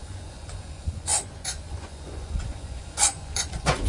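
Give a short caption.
Wood-Mizer BMS250 bandsaw blade sharpener running through its grinding cycle.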